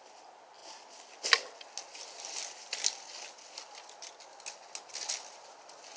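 Dry brush and twigs cracking and rustling: one sharp snap about one and a half seconds in, then a scatter of lighter cracks.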